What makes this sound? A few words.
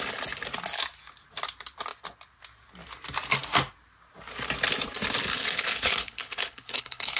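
plastic packaging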